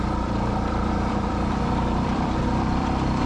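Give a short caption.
A vehicle engine running steadily at low speed, heard from on board as it drives a dirt trail, with small rises and falls in revs.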